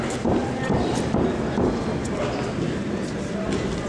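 Four sharp knocks, evenly spaced about half a second apart, over a steady murmur of voices in a large hall.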